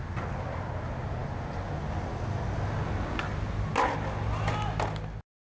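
Skateboard wheels rolling on concrete with a steady low rumble, and one sharp clack of the board about three and a half seconds in. The sound cuts off suddenly near the end.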